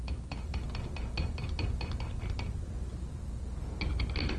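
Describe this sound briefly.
Steel head bolts being fitted by hand into the head flange of a Corken Z-model sliding-vane pump.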